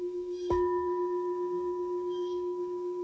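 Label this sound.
meditation bell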